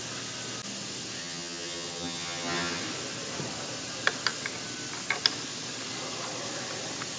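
Steady background hiss with a quick cluster of about five sharp metallic clinks, a hand wrench knocking against a C-130 propeller hub, around four to five and a half seconds in.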